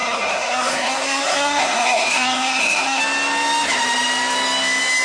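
Race car engine heard from inside the cockpit, accelerating hard with a steadily rising note. The note breaks and steps twice, about one and a half and three and a half seconds in, as it shifts up through the gears.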